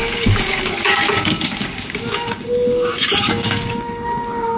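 A metal utensil scraping and clinking against a cooking pot as boiled meat is scooped out into a dish, with sharper clatters about a second in and again a little past three seconds.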